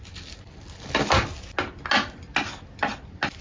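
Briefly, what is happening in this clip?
Kitchen clatter as a bento lunch box is packed.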